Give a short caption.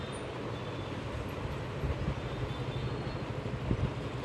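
Steady low rumble and hum of street background noise, with no clear speech.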